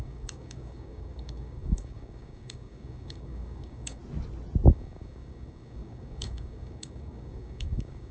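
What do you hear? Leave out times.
Mini neodymium magnet balls clicking as they snap together one by one, in sharp, irregular clicks with a few louder single knocks.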